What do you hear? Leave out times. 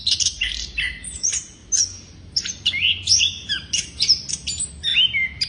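Chestnut-capped thrush (anis kembang) singing continuously, pouring out rapid, varied phrases of whistles and chirps with only brief gaps.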